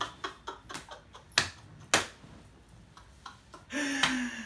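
A man laughing loudly in quick breathy bursts, with two sharp smacks about one and a half seconds in, half a second apart. Near the end the laugh turns into a drawn-out voiced "haaa".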